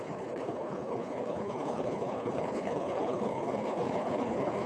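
Handheld gas kitchen torch burning continuously, a steady rushing flame noise, as it chars the cheese topping of a baked pudding.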